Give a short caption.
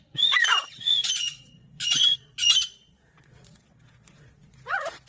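Female grey francolin (Dakhni teetar) calling.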